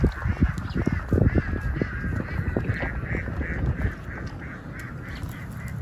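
An animal calling in a quick run of short repeated notes, about three to four a second, over irregular low knocks and thuds that fade out by the middle.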